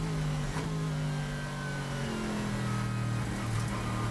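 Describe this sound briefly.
Mercedes SLS AMG GT3's 6.2-litre V8 running hard on track, holding a steady high note for long stretches, with gear changes stepping the pitch and a few falling runs as it downshifts.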